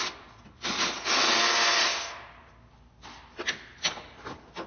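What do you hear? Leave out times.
Hand work on car parts.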